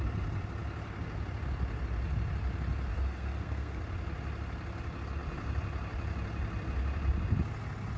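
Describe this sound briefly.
Ram flatbed tow truck's engine idling steadily.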